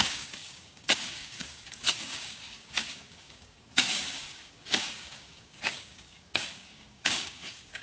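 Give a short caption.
Machete slashing through tall grass and weeds in repeated sharp strokes.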